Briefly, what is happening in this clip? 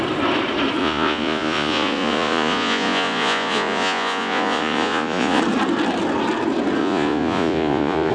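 Continuous loud jet noise from an F-16 fighter's General Electric F110 turbofan as the jet manoeuvres overhead.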